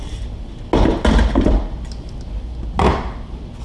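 Air fryer pan and its handle knocking against a ceramic bowl as crispy fries are tipped out into it: a quick cluster of sharp clatters about a second in, and a single knock about three seconds in.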